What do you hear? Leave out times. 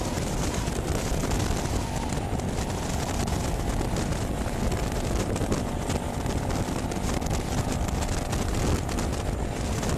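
Cruiser motorcycle riding at a steady cruise, its engine running under heavy wind noise buffeting the rider's microphone.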